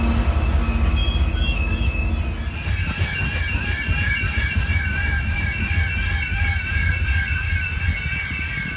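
A freight train of loaded coal hopper cars rolling past with a steady low rumble. From about two and a half seconds in, the wheels keep up a high, wavering squeal.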